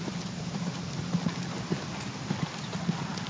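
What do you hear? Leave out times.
Hoofbeats of a young Oldenburg gelding cantering on a sand arena: faint, uneven thuds through the soft footing.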